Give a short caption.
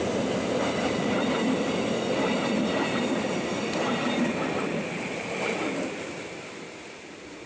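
Montreux–Oberland Bernois electric passenger train passing at close range. The wheels clatter over the rail joints, with a faint high squeal.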